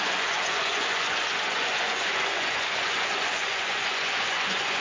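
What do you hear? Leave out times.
Many glass marbles clattering steadily as they roll and knock down the wooden zigzag slides and along the red plastic tube rails of a large marble run machine.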